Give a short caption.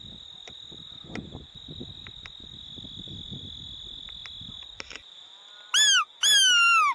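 Lip squeaks made by a hunter to call in foxes, imitating distressed prey.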